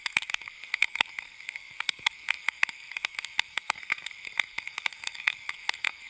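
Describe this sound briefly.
Heavy rain striking the camera as a dense run of sharp, irregular taps, over a steady hiss of downpour and running floodwater.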